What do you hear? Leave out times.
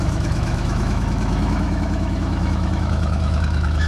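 1987 Chevrolet C70 dump truck's gasoline engine running steadily as the truck drives slowly, a continuous low drone.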